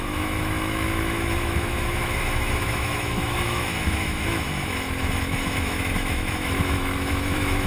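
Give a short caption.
Dirt bike engine running under way, heard from the rider's own motorcycle.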